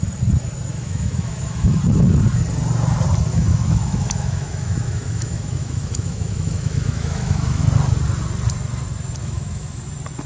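Motor vehicle engine running nearby, a low rumble that swells louder about one and a half seconds in and again about seven and a half seconds in.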